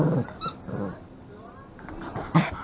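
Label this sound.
dog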